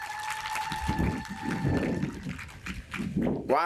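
A man speaking Somali through a handheld microphone and public-address system. For about the first two seconds a steady high ring sounds over the voice, typical of PA feedback.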